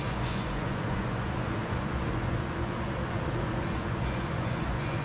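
Steady loud roar of commercial kitchen equipment, the large floor gas burners under the pots and the extraction hood, running with a constant low hum.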